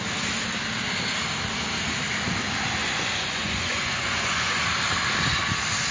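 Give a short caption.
Heavy rain pouring steadily with strong wind, the gusts buffeting the microphone in an irregular low rumble.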